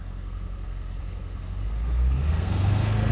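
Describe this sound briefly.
Ford F250 Super Duty's 7.3 L Power Stroke turbo-diesel V8 accelerating hard.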